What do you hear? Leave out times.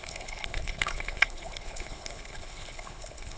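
Water moving around a GoPro sealed in its waterproof housing and held underwater: a muffled, steady wash of water with many scattered sharp clicks and crackles.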